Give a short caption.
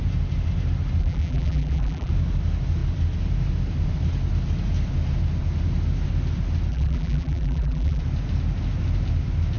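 A sightseeing boat's engine running steadily while the boat is under way, heard as a constant deep rumble.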